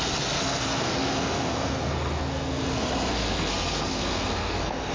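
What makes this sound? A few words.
bus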